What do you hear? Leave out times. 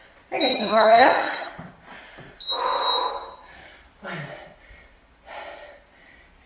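A woman breathing hard during squat pulses.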